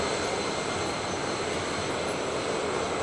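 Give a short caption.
Steady engine noise on an airport apron: a continuous rumble and hiss with faint, steady high whining tones, unbroken throughout.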